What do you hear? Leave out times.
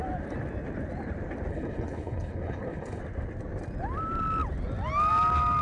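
A B&M floorless roller coaster train rumbling along its track with heavy wind noise on the microphone, as riders scream.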